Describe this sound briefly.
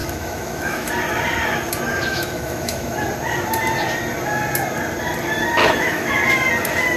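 Rooster crowing several times.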